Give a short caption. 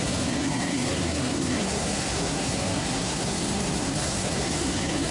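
Steady hum and rush of running workshop machinery, with several steady tones.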